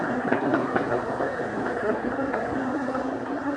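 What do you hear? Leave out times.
Heavy diesel engines of a crawler bulldozer and a loaded log truck working hard together to haul the truck up a steep grade.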